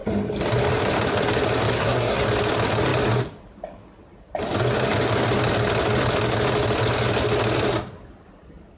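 Small electric sewing machine stitching in two steady runs of about three seconds each, stopping briefly in between, as a folded fabric edge is sewn down.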